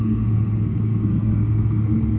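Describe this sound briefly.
Cabin noise of a Boeing 777-300ER's GE90-115B turbofan engines, heard from inside near the wing while the aircraft is on the ground: a steady low rumble with several engine whine tones.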